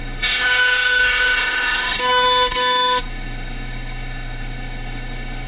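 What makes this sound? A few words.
TIG welder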